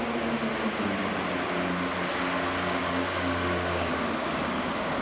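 Open-class diesel garden tractor engine pulling a sled under full load, its pitch sagging in the first second as the engine lugs down, then holding lower and steady.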